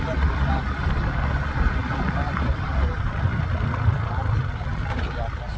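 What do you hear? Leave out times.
Motorbike riding along a road, its engine and road noise running steadily, with wind buffeting the phone's microphone in loud low swells a few times.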